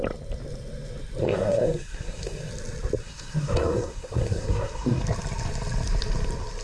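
Sea water heard underwater: a muffled low rumble with swells of noise every two seconds or so and scattered sharp clicks.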